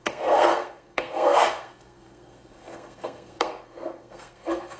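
Chef's knife cutting peeled green chilies on a plastic cutting board: two long scraping slicing strokes in the first two seconds, then a sharp knock of the blade on the board and a few shorter, quieter cuts near the end.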